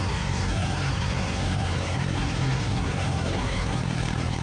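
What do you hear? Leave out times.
A Farmtrac tractor's diesel engine running steadily and loudly.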